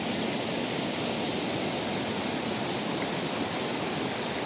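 Steady, loud rush of a fast, rain-swollen river, the water pouring over a low weir.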